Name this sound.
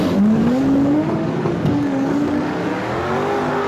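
race car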